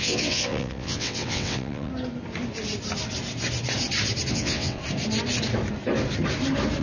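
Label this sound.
sandpaper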